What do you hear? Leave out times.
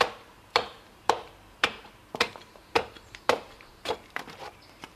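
A hand tool struck repeatedly against a tulip poplar log, chopping and knocking off its thick bark.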